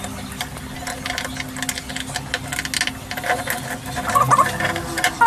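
Hand screwdriver turning small screws through a metal caster plate into a wooden cabinet base, with scattered light clicks and ticks. The clicking gets busier toward the end, with a couple of short squeaks and one sharp click.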